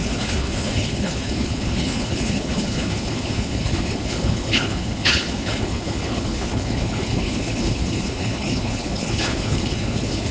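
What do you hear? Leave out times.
TIG welding arc burning steadily: a continuous, even hiss over a low rumble.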